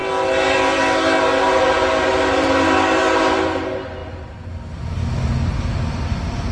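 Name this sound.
freight train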